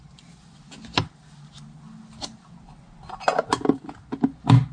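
Handling clicks and taps as a Pokémon TCG coin is set down on a playmat and a metal Pokéball tin and foil booster packs are picked up. A quick run of clicks comes past the middle and the sharpest click near the end.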